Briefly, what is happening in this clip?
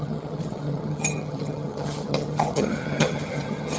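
Light clinks and taps of a small metal spoon against a glass jar as salt is spooned out and the jar is handled.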